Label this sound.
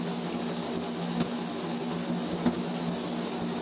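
machinery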